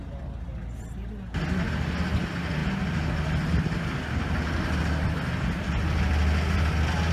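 Engine and road noise heard from inside a moving public-transit vehicle: a low steady hum at first, turning suddenly louder about a second in, with a strong rumble that holds steady.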